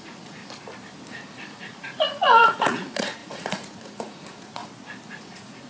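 A small dog whining: a quick run of short, high whines that fall in pitch, about two seconds in, among scattered light clicks and taps.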